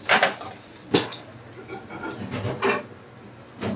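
Kitchen utensils and dishes clattering, with four sharp knocks spaced unevenly through the stretch.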